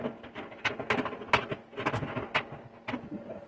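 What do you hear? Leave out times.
Tin snips cutting through the thin copper wall of an old hot water cylinder.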